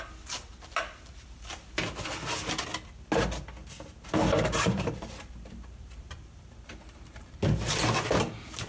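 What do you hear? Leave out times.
Corrugated cardboard boxes being handled, rubbing and scraping against each other in short irregular bursts, with a few sharper knocks as pieces are set down.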